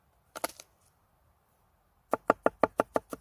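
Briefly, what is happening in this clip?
Curved steel knife chopping garlic on a wooden cutting board: a few single knocks.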